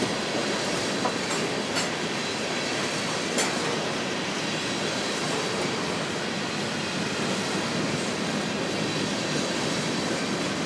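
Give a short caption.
Freight train of three-bay covered hopper cars rolling past: a steady rumble of steel wheels on rail, with occasional clicks as wheels cross rail joints.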